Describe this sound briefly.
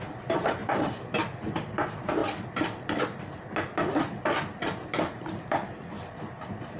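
Slotted spatula scraping and knocking against a nonstick frying pan while stirring diced onions and garlic.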